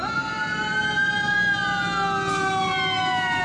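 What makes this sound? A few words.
siren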